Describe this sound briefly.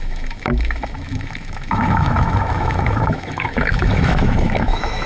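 Scuba diver breathing on a regulator underwater.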